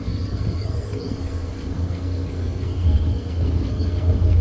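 Low, steady rumble of a car's engine idling, heard from inside the cabin while the car stands still.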